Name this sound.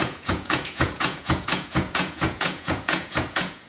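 mandoline slicer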